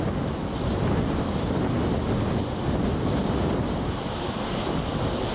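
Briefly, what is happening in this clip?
Blizzard wind blowing hard and steadily, buffeting the microphone with a continuous low rushing noise.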